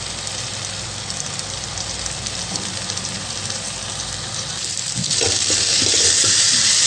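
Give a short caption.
Chopped onions and spices frying in oil in an aluminium pressure cooker pan.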